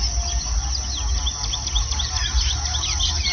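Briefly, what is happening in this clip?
A steady, high-pitched insect chorus.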